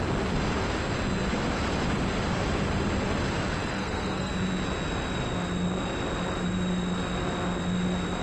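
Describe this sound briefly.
Electric motor and propeller of a Pelikan Gama 2100 RC electric motor glider running under power, heard from a camera on board: a steady propeller hum with a high motor whine above it, over rushing airflow.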